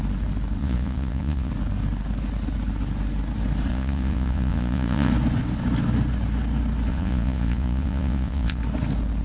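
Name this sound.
car engine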